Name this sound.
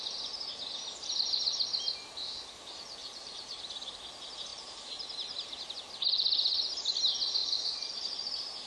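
bird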